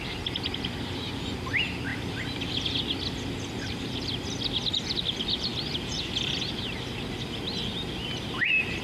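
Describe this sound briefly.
Several wild birds chirping and calling over steady background noise.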